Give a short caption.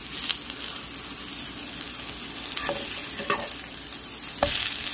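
Lion's mane mushroom slices sizzling steadily as they fry in a nonstick pan.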